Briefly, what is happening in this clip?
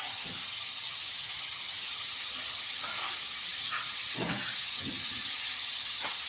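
Sliced vegetables and onions frying in a stainless steel pan with a steady sizzling hiss, while a steel slotted spoon stirs them, scraping and knocking against the pan several times.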